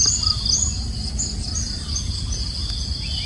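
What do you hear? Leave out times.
Garden ambience: a steady high-pitched insect trill that pulses rapidly, with a few scattered bird chirps and calls over a low background rumble.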